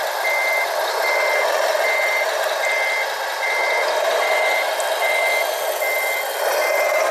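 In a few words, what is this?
reversing beeper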